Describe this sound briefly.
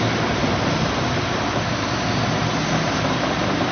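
Steady background din of road traffic, with a low engine hum that comes and goes.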